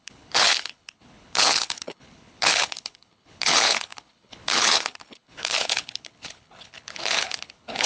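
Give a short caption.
A corn-shaped object with a thin painted shell and a crumbly white filling, crushed in the hands.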